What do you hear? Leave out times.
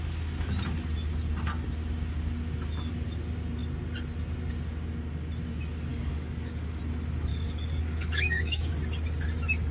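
JCB tracked excavator's diesel engine running steadily while it loads soil into a dump truck.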